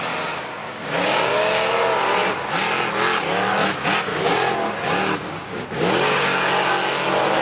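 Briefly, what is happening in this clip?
Monster truck engines revving hard and dropping back again and again as the trucks power across a dirt track. There are loud bursts of acceleration.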